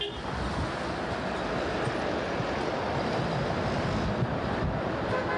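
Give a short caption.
Loud road traffic: vehicle engines with a couple of short horn toots.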